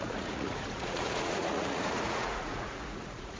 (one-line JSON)
{"title": "Jizanmilek, Koto island - Sound of the waves", "date": "2014-10-29 13:31:00", "description": "Sound of the waves\nZoom H6 +Rode NT4", "latitude": "22.06", "longitude": "121.57", "altitude": "9", "timezone": "Asia/Taipei"}